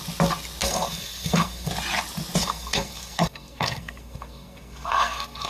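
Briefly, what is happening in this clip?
Pineapple fried rice sizzling in a nonstick frying pan, stirred with a wooden spatula that scrapes and taps against the pan.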